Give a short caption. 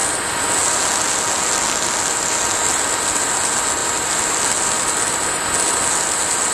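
Firstar 2000 FPV model plane in flight, picked up by its onboard camera: the electric motor and propeller make a steady high whine over a rush of wind.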